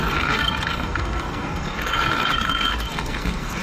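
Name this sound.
fishing reel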